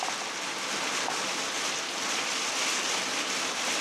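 Rain and tyres on a wet road heard from inside a moving camper van's cab: a steady hiss, with a couple of short ticks in the first second and a half.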